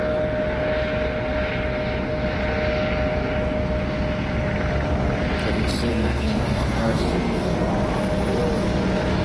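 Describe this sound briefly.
Steady engine drone of a helicopter overhead, with indistinct voices beneath it.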